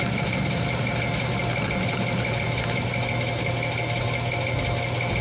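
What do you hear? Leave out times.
Steady idling diesel-engine hum from an HO-scale model diesel locomotive standing on the layout.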